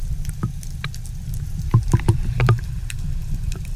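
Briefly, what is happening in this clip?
Muffled underwater sound picked up by a camera held below the sea surface.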